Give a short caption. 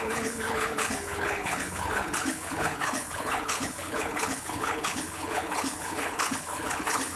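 Heidelberg GTO sheetfed offset press running in production, a steady mechanical clatter with evenly repeating clicks as its rollers turn and sheets feed through.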